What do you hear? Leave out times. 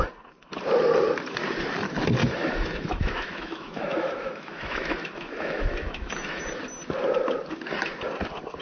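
Mountain bike riding over a rough trail, its frame and parts rattling with irregular knocks from the bumps.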